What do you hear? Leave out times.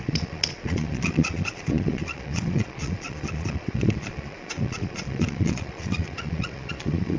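Hand tools working on an LED bulb's circuit board: irregular scraping and rubbing, with many short, sharp clicks and small squeaks.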